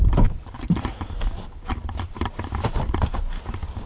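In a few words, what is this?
footsteps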